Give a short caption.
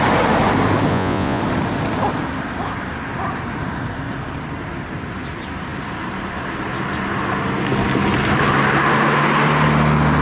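Road vehicles driving over the open level crossing, passing close by.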